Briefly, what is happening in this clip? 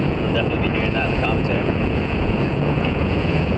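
Wind buffeting the microphone over rushing, splashing water.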